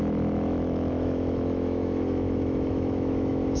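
Honda Grom's 125 cc single-cylinder four-stroke engine running at a steady cruise through its loud exhaust, heard from on the bike.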